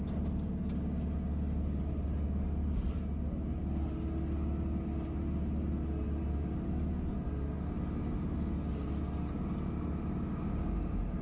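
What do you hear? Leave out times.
Engine of a JCB wheeled excavator running steadily under load, heard from inside the cab, while its hydraulics work the digging arm.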